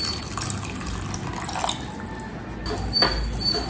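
Water poured from a vessel into a kadai of cooked moong dal, potatoes and peas, faintly trickling and splashing into the liquid, with a few light knocks near the end as a wooden spatula stirs it in.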